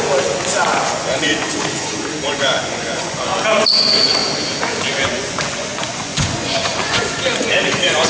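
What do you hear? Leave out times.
Indistinct talking among a group of people in a gym.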